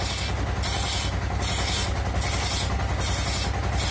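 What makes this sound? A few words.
hand saw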